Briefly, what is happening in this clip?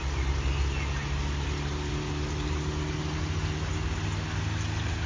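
Steady rain.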